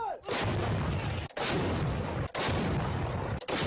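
Artillery fire: four loud blasts about a second apart, each starting sharply, ringing on for about a second, then cutting off abruptly.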